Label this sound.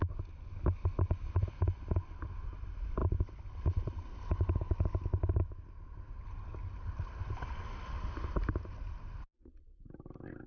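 water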